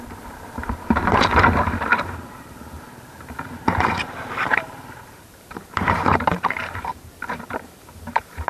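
Palm fronds brushing and scraping across a camera mounted on a dirt bike, in three rustling spells, with a couple of sharp knocks from the bike jolting over the rough trail near the end.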